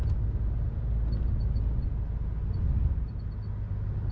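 Tractor-unit truck's diesel engine running under way, a steady low rumble heard from inside the cab along with road noise. It eases off slightly about three seconds in.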